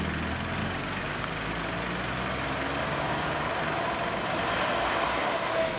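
Heavy truck engine idling steadily under general road-traffic noise, picking up after a brief cut in the sound near the start.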